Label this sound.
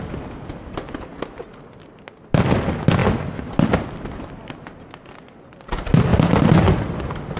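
fireworks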